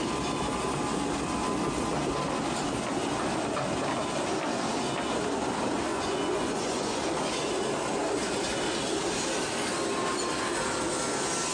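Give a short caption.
Log flume ride's lift-hill chain conveyor clattering with a dense run of fine clicks as it hauls the log boat up the wet wooden trough, with a steady hiss of running water.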